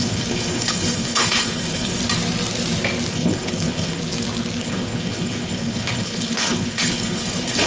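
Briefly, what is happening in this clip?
Eggs and ham frying on a flat-top griddle.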